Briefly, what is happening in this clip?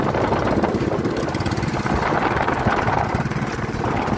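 Small motorised outrigger boat's engine running steadily while under way, with a steady rush of wind and water from the hull and outrigger float cutting through choppy sea.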